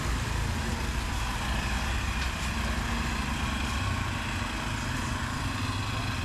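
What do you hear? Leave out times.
Street traffic.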